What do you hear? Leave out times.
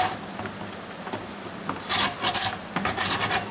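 Potato being grated on a stainless-steel box grater: short rasping strokes, a first run early on, a lull.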